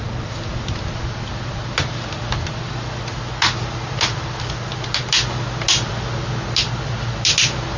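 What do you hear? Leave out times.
Plastic snap-fit tabs of a Samsung RF511 laptop's bottom case clicking into place as the case is pressed down along its edges.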